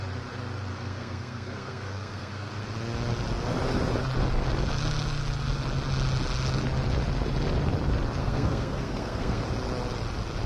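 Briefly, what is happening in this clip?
Steady hum of a multirotor drone's propellers, picked up by its onboard camera, with wind buffeting the microphone.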